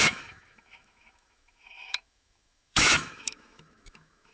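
Two loud shotgun shots, about three seconds apart.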